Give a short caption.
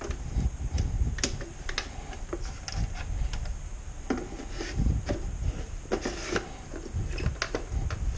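Irregular clicks, taps and low bumps of hands handling the plastic casing of a Sony CFS-W600 boombox and its detachable speaker box as they are fitted back together.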